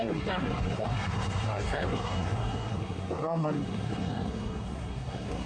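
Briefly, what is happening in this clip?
Several men's voices talking over a steady low hum of a vehicle engine running.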